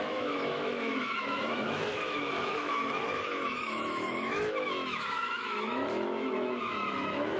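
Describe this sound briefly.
A car doing donuts, tyres screeching without a break while the engine revs rise and fall over and over.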